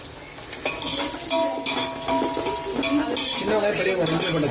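Metal ladle scraping and clinking against a metal pot as sliced shallots are stirred into hot oil, with the onions sizzling as they start to fry. Several scrapes and clinks, one leaving a short metallic ring.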